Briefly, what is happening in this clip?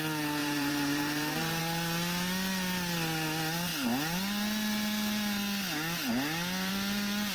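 Chainsaw running at high revs while cutting through a downed log.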